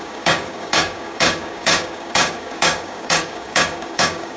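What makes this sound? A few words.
hammer on anvil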